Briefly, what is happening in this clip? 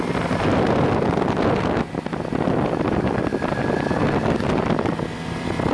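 BMW R1100RT's boxer-twin engine running under way beneath heavy wind noise on the microphone.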